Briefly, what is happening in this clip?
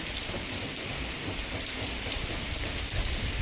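Steady rain falling on trees and open ground: an even hiss with scattered drop taps.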